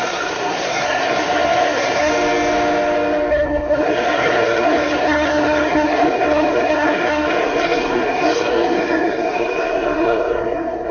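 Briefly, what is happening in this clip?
Train horn held in a steady chord of several tones over the rumble of a passing train.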